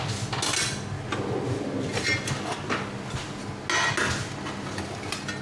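A metal spoon clinking and scraping against dishes while stuffing is scooped out of a roast chicken: a few sharp clinks, loudest right at the start and again about three and a half seconds in, with lighter taps between.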